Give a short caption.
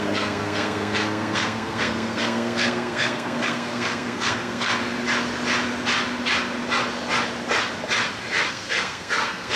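NSW 32-class 4-6-0 steam locomotive 3237 working hard as it approaches.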